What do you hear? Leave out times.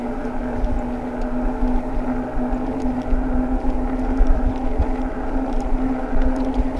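Eahora Juliet e-bike riding along: gusty wind rumble on the microphone over a steady hum from the bike's motor and tyres.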